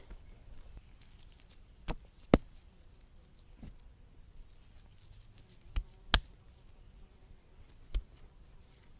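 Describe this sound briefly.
Hands kneading and squishing wet clay, with scattered sharp slaps.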